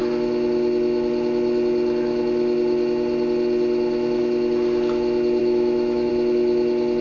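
Electric pottery wheel's motor humming at a steady speed while wet clay is shaped on the spinning wheel head.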